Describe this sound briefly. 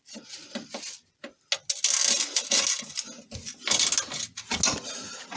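Hand ratchet with a socket on an extension undoing an engine skid-plate bolt from below the car.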